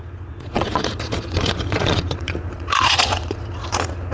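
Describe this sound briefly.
Close-up crunching of a crisp puffy cracker being bitten and chewed.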